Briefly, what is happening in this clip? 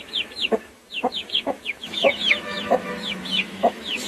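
Young Aseel chickens peeping.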